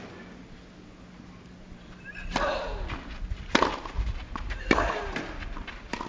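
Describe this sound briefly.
Tennis rally on a clay court.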